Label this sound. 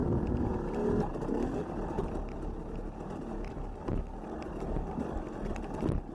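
vehicle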